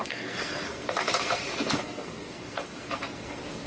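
Scattered light clicks and taps as a screwdriver is set down and a metal plate is fitted back into a Kodak Carousel slide projector's mechanism, with a quick run of clicks about a second in and single taps after.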